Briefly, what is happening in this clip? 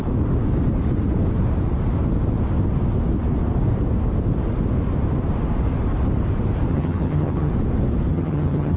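Steady rush of wind and road noise from a moving car, with no engine note heard.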